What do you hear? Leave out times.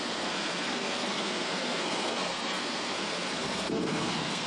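Steady machine noise of a car-factory hall.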